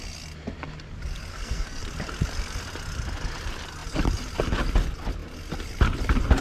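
Mountain bike rolling down a dirt trail: steady tyre and drivetrain rumble with rattling and knocks over bumps, growing louder and busier about three and a half seconds in.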